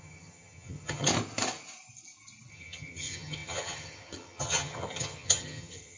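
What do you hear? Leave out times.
Metal kitchen tongs clicking and knocking against a pot and mugs in a few short bursts as pieces of fried lángos dough are lifted out and hung up to drain.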